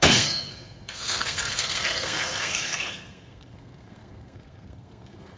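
Blade scratching across a metal forehead protector: a sharp metallic scrape, then a longer grating scratch lasting about two seconds that stops suddenly.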